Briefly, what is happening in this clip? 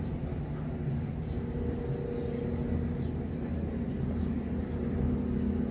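A steady low engine rumble.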